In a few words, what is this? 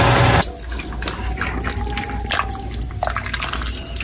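boiling soup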